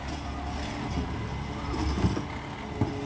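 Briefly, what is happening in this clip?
Peterbilt 520 McNeilus ZR garbage truck running close by, its engine steady, with air brakes hissing.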